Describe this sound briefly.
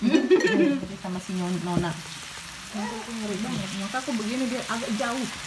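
Chicken, beef and onions sizzling on a tabletop Korean barbecue grill pan, with a steady hiss. Voices are talking over it, and there are a couple of short clicks.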